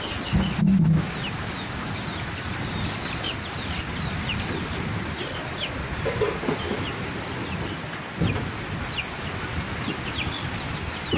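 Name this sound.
rain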